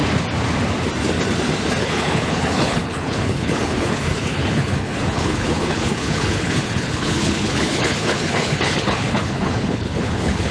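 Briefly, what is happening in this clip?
Freight train of double-stack container well cars rolling steadily past: a continuous rumble of steel wheels on the rails with clickety-clack over the joints.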